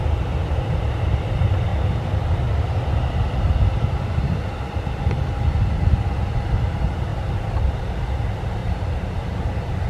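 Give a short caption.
Ryanair Boeing 737's jet engines at takeoff thrust: a steady low rumble with a faint, steady whine above it.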